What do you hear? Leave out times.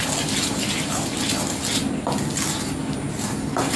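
A spoon stirring cake batter in a steel bowl, scraping steadily, with a few sharp clinks against the bowl's side.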